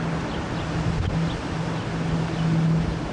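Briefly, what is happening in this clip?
Outdoor ambience: a steady hiss with a low, wavering hum, and faint short bird chirps scattered throughout.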